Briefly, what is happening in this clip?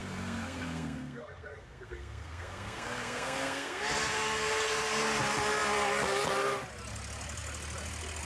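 Classic cars accelerating hard away from a start line one after another, each engine revving up with a steeply climbing pitch as it pulls away.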